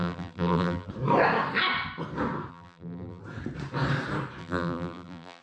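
Labrador retriever puppies barking and growling while play-fighting, a string of short barks and growls that fades out near the end.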